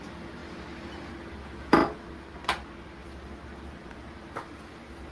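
A few sharp knocks and clinks of kitchen utensils against cookware, the loudest about one and a half seconds in and three quick ones near the end, over a steady low hum.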